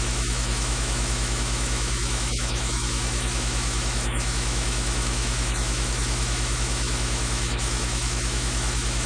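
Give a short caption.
Steady static hiss over a low electrical hum.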